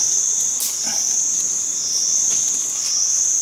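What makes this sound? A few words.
insects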